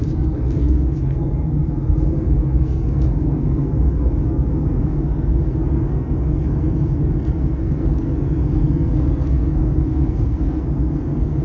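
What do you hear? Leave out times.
A motor vehicle driving: a steady low rumble.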